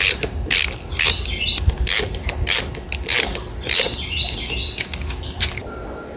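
Screw being driven through a small plastic strip-light retaining clip with a long-shanked driver bit: a run of sharp ratcheting clicks, about two a second, that stop near the end.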